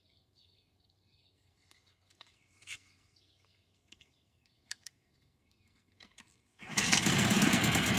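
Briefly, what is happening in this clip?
A few faint clicks over near quiet.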